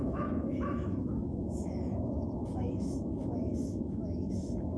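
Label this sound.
rumble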